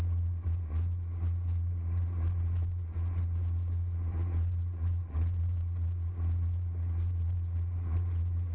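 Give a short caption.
Motorboat running at speed across open water: a loud, steady low drone, with frequent light knocks as the hull meets small waves.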